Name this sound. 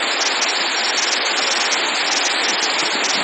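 dam spillway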